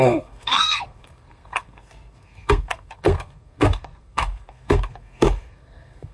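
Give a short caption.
A child's two short high-pitched vocal sounds.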